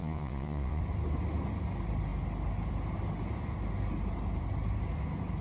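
Speed boat's engine running steadily at low speed under way, with a constant low rumble and no change in pitch.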